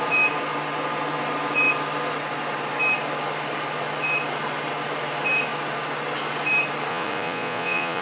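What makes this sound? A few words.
laser machine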